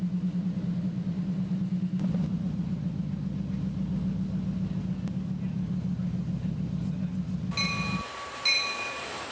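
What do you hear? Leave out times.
Passenger train passing close by.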